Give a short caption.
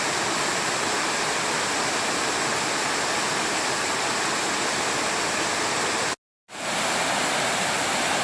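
Waterfall sheeting down a broad sloping rock slab into a pool: a steady rush of falling water.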